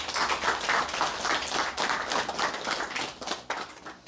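A small group of men applauding, a dense run of hand claps that thins out near the end.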